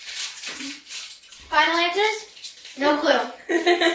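Girls' voices: short stretches of indistinct talk or vocal sounds, about two seconds in and again near the end, after soft breathy noise at the start.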